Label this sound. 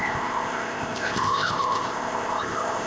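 bird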